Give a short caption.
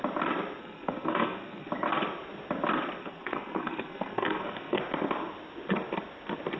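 Hand-cranked cardboard automaton bird toy in motion: its crank mechanism clattering and clicking steadily.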